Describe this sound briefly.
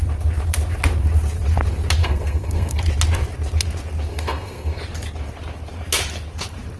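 Wood fire burning in a barbecue grill: sharp, irregular crackles and pops from the burning sticks over a steady low rumble.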